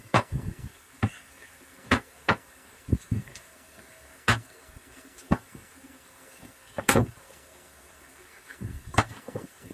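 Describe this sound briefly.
Irregular wooden knocks and clacks as MDF pieces are handled and set down on a wooden workbench, some in quick pairs.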